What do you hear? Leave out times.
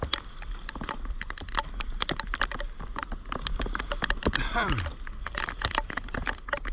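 Raindrops striking the camera housing and paddleboard in dense, irregular clicks, over water sloshing from paddle strokes on the sea.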